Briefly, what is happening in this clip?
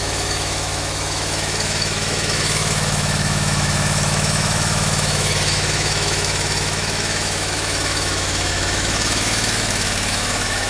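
eXmark lawnmower engine running steadily, sounding a whole lot better now that the dry-bearing noise from the belt drive has been fixed.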